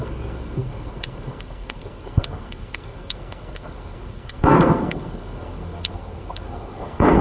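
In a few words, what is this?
revolver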